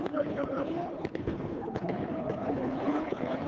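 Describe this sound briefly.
Turbocharged Toyota 1JZ straight-six in a BMW E36 drift car, revved hard again and again in quick rising sweeps as the car slides, over a constant crackle of sharp pops and tyres squealing.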